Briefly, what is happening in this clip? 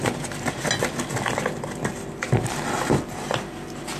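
Baked cornstarch chunks being picked over on a plate and pulled from a torn paper box, making scattered small clicks and knocks with some paper crinkling.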